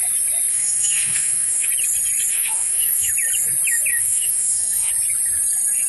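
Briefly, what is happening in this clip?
A steady high-pitched insect drone with a rapid pulsing insect call beneath it, and scattered short chirps of small birds throughout. The elephant itself is not heard.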